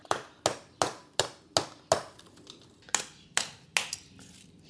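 A hammer striking big lumps of charcoal in a small metal charcoal stove to break them up. About ten sharp, cracking blows come roughly three a second, with a pause of about a second midway.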